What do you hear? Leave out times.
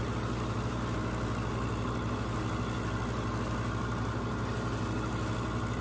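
IMT 558 tractor's diesel engine running steadily under load while driving a SIP SK 80 silage harvester chopping corn.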